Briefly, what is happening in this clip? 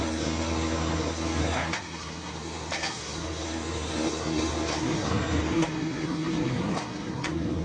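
Bobcat mini excavator's diesel engine running under load with a steady hydraulic whine.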